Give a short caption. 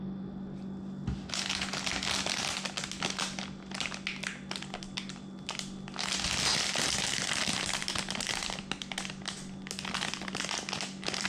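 Plastic snack bag being pulled open and handled, crinkling and crackling in long stretches with two loudest spells.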